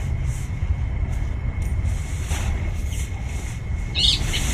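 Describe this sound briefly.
Nylon fabric of a pop-up tent rustling and swishing as it is twisted and folded down, over a steady low wind rumble.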